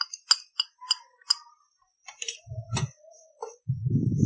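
Steel spoon clicking and scraping against a steel pan as spice powder is stirred into fried onions. A run of short clicks gives way to a louder, deeper stretch of scraping about four seconds in.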